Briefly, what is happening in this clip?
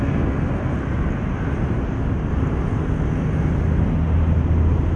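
Steady low engine drone under a wash of outdoor noise.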